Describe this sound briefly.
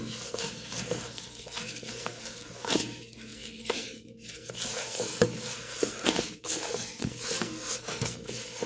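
Bread dough being kneaded by hand in a stainless steel bowl: irregular squishing and slapping strokes, with the hand and dough knocking and scraping against the bowl.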